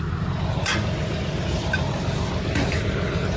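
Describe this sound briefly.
A car tire on an alloy rim rolled up a metal mesh ramp onto a wooden trailer deck, with scattered knocks and rattles.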